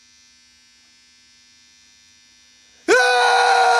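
A faint steady hum, then about three seconds in a sudden loud, high yell held on one pitch.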